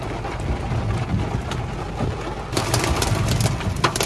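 Heavy rain beating on the roof and windshield of a car, heard from inside the cabin; about three seconds in, the hits grow denser, louder and sharper.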